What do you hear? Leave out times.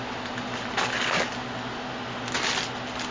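Clear plastic bags of injection-moulded model-kit sprues crinkling and the plastic parts clicking as they are handled and set down, in irregular short bursts over a faint steady hum.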